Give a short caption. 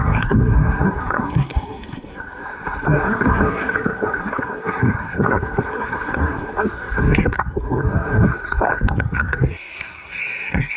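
Swimmers kicking and splashing, heard under water: muffled churning and bubbling that surges and falls irregularly, with dull thumps.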